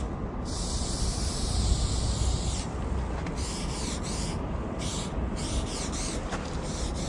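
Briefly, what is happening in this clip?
Aerosol spray-paint can hissing as paint is sprayed onto a wall, in long bursts broken by short pauses, over a steady low rumble.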